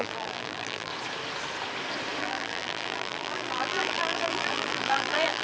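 Steady, noisy street-alley background with people talking faintly, after a man's brief "wow" at the start.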